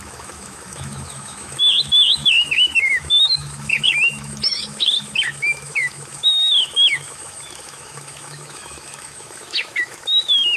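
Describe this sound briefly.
Oriental magpie-robin (kacer) singing bouts of quick, varied whistled phrases.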